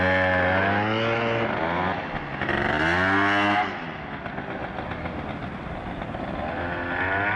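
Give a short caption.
Gilera Runner scooter's two-stroke engine with a 172 cc big-bore kit, revved hard and let off again and again through wheelies. The pitch climbs and falls with each burst of throttle, with quick blips of the throttle in the later part.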